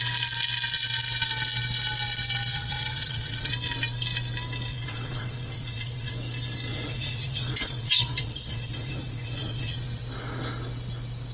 bubbles mono
a sound created from bubbles of sparkling wine
dźwięk stworzony z bąbelków musującego wina
ambience, ambient, atmosphere, atmospheric, bubbles, design, effect, experiment, experimental, sci-fi, sound, sound-design, soundscape, sparkling, wine, wine-glass